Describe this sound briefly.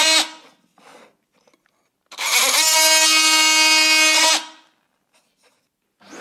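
Cordless brushless oscillating multi-tool cutting a plastic dowel pin flush with a hardboard panel.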